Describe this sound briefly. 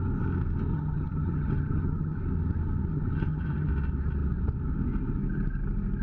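Kawasaki KVF 650 ATV's V-twin engine running steadily while the quad rides along at a constant pace.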